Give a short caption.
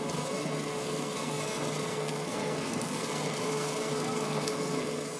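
Ploeger AR-4BX self-propelled potato harvester at work, its engine running with a steady whine over a continuous rattle of the lifting and sieving machinery. The sound shifts in pitch and loudness a few times.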